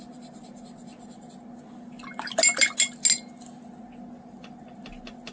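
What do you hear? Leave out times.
A paintbrush rinsed in a glass water jar between colours.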